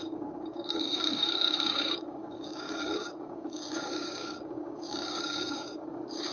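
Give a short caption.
Pedestal grinder's motor humming steadily while a square lathe tool bit is pressed against the spinning abrasive wheel in about a dozen passes, each a high-pitched grind with a ringing tone. The passes form the tool's front clearance face.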